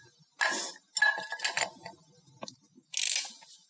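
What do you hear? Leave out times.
Ratchet wrench on the spindle nut of a truck wheel hub: a few scattered clicks and short scrapes as the socket goes on.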